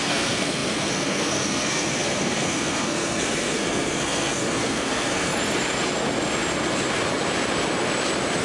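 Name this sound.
jet engine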